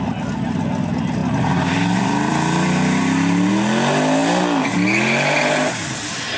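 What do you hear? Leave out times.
V8 street-race car doing a burnout.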